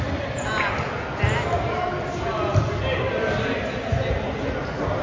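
A volleyball being hit and bouncing on a hardwood gym floor: a few sharp knocks a second or more apart. Players' voices carry through the large, echoing gym.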